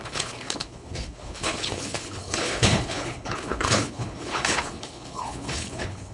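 Sheets of paper being handled and laid flat on a wooden tabletop: rustling and a few soft knocks, the strongest about three and four seconds in.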